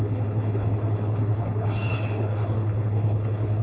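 A steady low hum, with one short, high, slightly falling call about two seconds in, like an animal's cry.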